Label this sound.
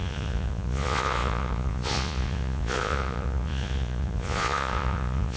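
breathing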